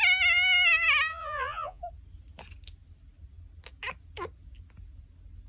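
A domestic cat giving one long, wavering meow of about two seconds that sags in pitch at the end, followed by a few short, much quieter sounds.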